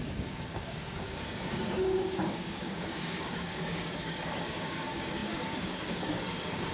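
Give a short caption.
A train running along the track: a steady rumble of wheels on rail with clickety-clack, and a thin wheel squeal over it.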